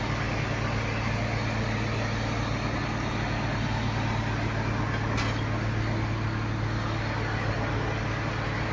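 Boart Longyear drill rig's engine running steadily: a constant low hum over an even mechanical drone, with one faint tick about five and a half seconds in.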